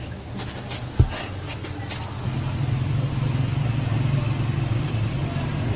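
Low steady background hum, with one sharp knock a little over half a second in.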